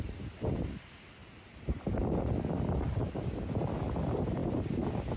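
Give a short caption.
Wind buffeting the microphone.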